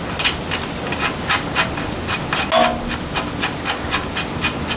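Light, irregular metallic ticks and rubbing as the oil drain plug is threaded by hand into a Yamaha FZ6 motorcycle engine, with one sharper metallic click about two and a half seconds in.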